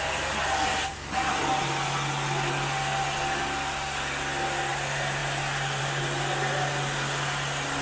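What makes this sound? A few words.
carpet extractor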